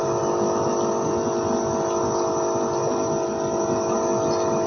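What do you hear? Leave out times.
Steady electrical hum made of several held tones, even in level throughout, with no speech over it.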